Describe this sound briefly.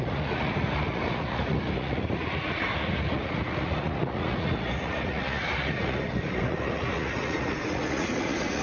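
Boeing 787 Dreamliner's twin turbofan engines running at low thrust as the airliner taxis and turns: a steady rush of jet noise with a faint whine riding on top.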